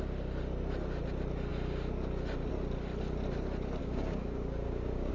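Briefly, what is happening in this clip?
Bajaj Dominar 400 single-cylinder motorcycle engine running under load as the bike is ridden up a steep, rough off-road climb, with scraping from the track surface.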